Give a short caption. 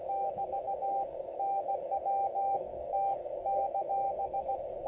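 Slow Morse code (CW) from a Yaesu FT-817ND HF transceiver's speaker: a single tone keyed on and off in dots and dashes, over a steady hiss of band noise squeezed into the narrow CW filter.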